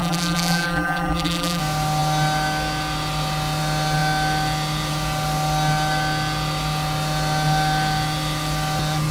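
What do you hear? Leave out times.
Tormach 1100MX CNC mill spindle turning a 3/8-inch five-flute end mill at 9000 RPM, cutting a metal block under flood coolant: a steady machining whine over a low hum.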